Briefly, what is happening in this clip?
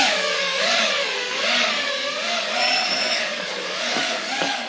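An engine revving, its pitch rising and falling over and over, with a hiss over it.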